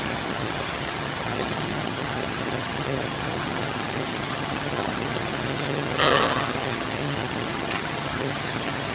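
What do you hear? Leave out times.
Steady background hiss of room noise.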